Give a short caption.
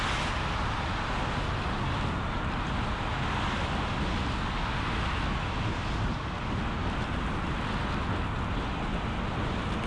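Car driving on a rain-soaked road: steady low road rumble with the hiss of tyres on the wet surface.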